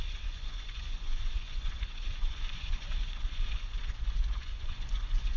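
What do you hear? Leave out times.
Mountain bike rolling along a gravel dirt road: steady tyre noise on the loose surface with heavy wind rumble on a handlebar-mounted action camera's microphone, and a few short clicks and knocks from the bike over bumps.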